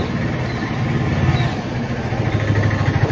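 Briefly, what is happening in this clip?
A motor vehicle's engine running close by over street traffic noise.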